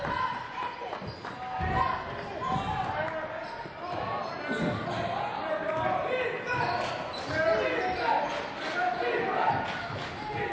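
Basketball dribbled on a hardwood gym floor, with players' voices calling out across the court, all echoing in a large gym.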